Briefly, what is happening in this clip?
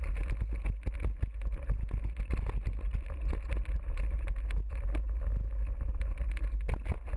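Mountain bike riding down a rocky dirt trail, heard from a GoPro on the bike: steady wind rumble on the microphone, with constant rattling and knocks from the tyres and bike over stones and ruts.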